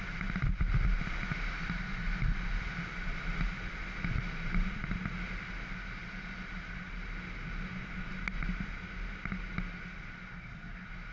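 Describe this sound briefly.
Mountain bike riding down a dirt trail: tyres rumbling over the ground and wind buffeting the microphone, with frequent knocks and rattles from the bike over bumps.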